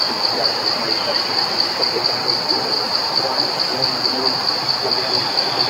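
A steady, high-pitched insect chorus, pulsing evenly without a break, with a faint murmur lower down.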